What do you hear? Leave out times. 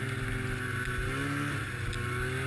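Arctic Cat snowmobile engine running under way, its pitch rising and falling gently with the throttle over a steady hiss, with a few brief knocks.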